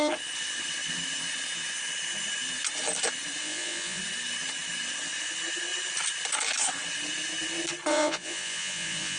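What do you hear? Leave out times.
Steel rods clinking and knocking against each other and the wooden mould box several times, over a steady faint hiss.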